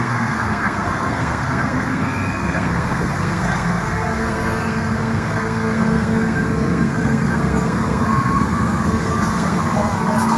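A steady low rumble of city traffic from a recorded street soundscape, with the ensemble's held instrumental notes blending into it; a higher held tone comes in and rises slightly in the second half.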